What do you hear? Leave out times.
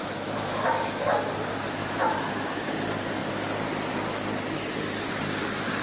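Dogs barking intermittently from other kennels.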